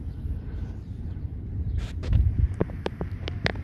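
Wind buffeting the microphone, a fluctuating low rumble, with a handful of short sharp clicks in the last two seconds.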